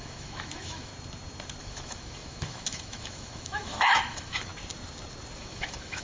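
Rat terrier gives a single short bark about three and a half seconds in, over a low rumble and scattered faint clicks.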